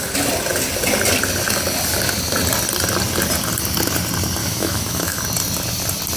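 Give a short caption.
Water poured from a kettle into a small steel teapot, a steady trickling splash with a few light clicks of metal.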